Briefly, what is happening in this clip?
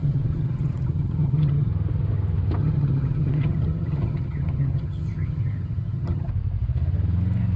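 Side-by-side UTV engine running at low revs while crawling down a rocky trail, with scattered knocks and clatter from the rocks and chassis.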